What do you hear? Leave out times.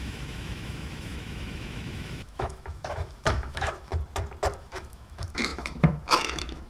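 Chili-paste sauce sizzling softly in a small saucepan, with a wooden spatula and spoon clicking and scraping against the pan and a tuna can.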